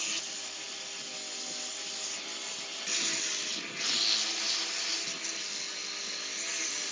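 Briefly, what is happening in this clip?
Wood lathe spinning a large blank while a hand-held turning tool cuts it, shavings scraping and chattering off.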